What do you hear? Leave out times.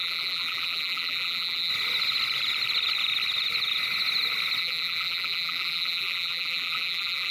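Steady night chorus of calling frogs: a dense, rapid trilling that goes on without a break.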